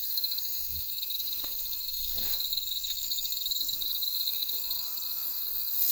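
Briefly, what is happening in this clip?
Crickets trilling steadily, a fast pulsing chirr, with a few faint footsteps and rustles in dry grass.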